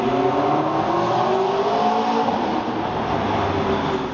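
McLaren Spider's twin-turbo V8 accelerating away, its note rising steadily in one long pull. The sound cuts off near the end.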